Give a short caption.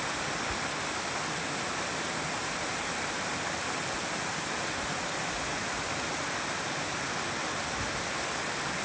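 Water pouring over a stone weir in steady cascades, with a waterfall behind: an even, unbroken rush of falling water.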